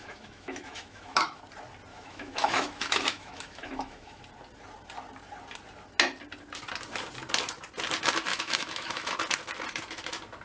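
Wooden spatula stirring and scraping in a kadhai (Indian wok), mixing milk powder into milk so no lumps form. A few separate knocks come first, then rapid, continuous scraping strokes from about six seconds in.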